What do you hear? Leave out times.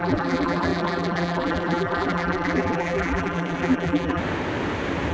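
Steady rushing roar of a distant waterfall, with wind buffeting the microphone.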